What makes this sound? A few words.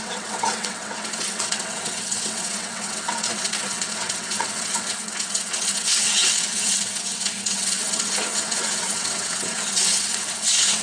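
frying pan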